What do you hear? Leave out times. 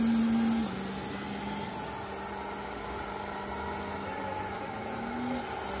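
Mega truck engines running at high revs during a tug-of-war pull.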